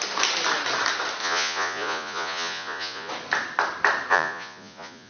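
Scattered hand-clapping from a congregation, thinning out and stopping about four and a half seconds in, with a few louder claps just before it ends.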